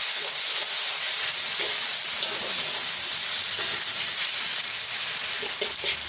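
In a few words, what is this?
stir-frying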